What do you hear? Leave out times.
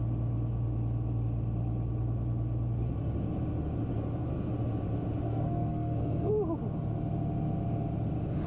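John Deere 4640 tractor's diesel engine running under load while towing a stuck self-propelled sprayer free by chain, the engine note stepping up and down several times as revs and load change.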